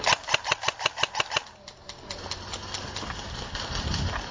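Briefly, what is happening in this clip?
Airsoft guns firing in quick strings of sharp cracks.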